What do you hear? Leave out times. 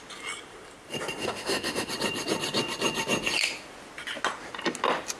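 Small round file rasping back and forth in a hole in a thin metal disc clamped in a vise, enlarging it into a slot. Two runs of quick, even strokes.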